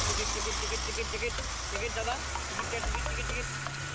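Bus engine running with a steady low rumble under a brief call of 'ticket' and the chatter of passengers.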